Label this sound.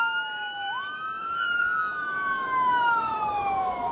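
siren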